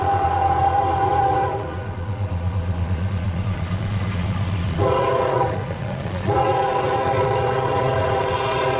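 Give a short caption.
Diesel freight locomotive sounding its multi-tone air horn in the grade-crossing pattern, long, long, short, long, over the steady low rumble of the approaching train's engines.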